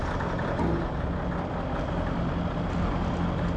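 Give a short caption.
Caterpillar 988 wheel loader's diesel engine running steadily.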